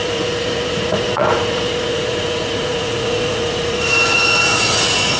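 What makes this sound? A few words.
table saw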